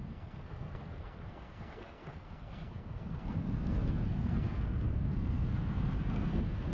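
Wind buffeting the microphone: a loud, low, uneven rumble that grows louder about three and a half seconds in.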